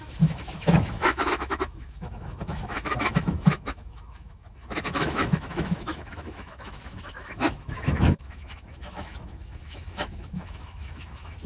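A duck being handled for slaughter: irregular scuffling and rustling with scattered knocks, and a heavier thud about eight seconds in.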